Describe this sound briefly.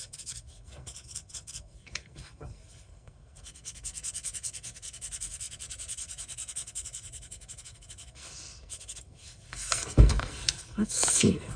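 Alcohol blender marker tip scrubbing over Inktense pencil on coloring-book paper to activate the color, a scratchy rubbing that comes in spells with quieter pauses.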